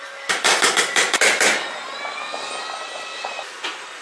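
A quick run of sharp clinks from a metal spoon against a pot or container of soybean paste, lasting about a second. After it comes a quieter, steady bubbling from a pot of doenjang stew at the boil.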